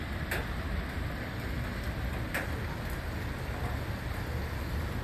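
Steady hiss and low rumble of the outdoor air during a heavy fall of wet snow, with three sharp ticks like drips landing about half a second, two and a half seconds, and five seconds in.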